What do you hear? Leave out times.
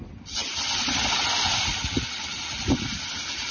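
Two Diwali rocket motors glued to a fidget spinner hissing loudly as they burn and whirl it around.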